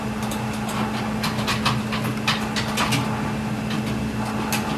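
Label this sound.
touchscreen tap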